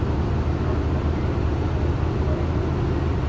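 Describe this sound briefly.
City bus heard from inside its cabin: a steady low drone of engine and running noise, even in loudness throughout.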